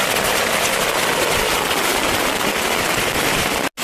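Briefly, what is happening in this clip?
Heavy rain falling steadily, with muddy runoff water rushing over stones.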